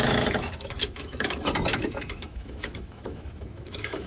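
Metal door hold-back hook on the side of a freight trailer clinking and rattling as it is handled, a quick run of small metallic clicks, after a loud rush of noise in the first half second.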